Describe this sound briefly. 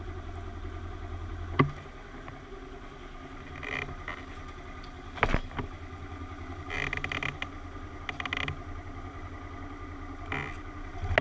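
Small motorcycle engine running at low speed while the bike rolls slowly, a steady low hum broken by a few sharp clicks.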